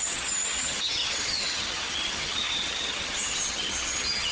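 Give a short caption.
Small birds chirping and twittering: many short, high calls in quick succession over a faint steady hiss.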